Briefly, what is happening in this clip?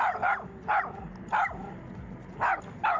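Small white spitz-type dog barking: a run of short, high-pitched barks, some in quick pairs.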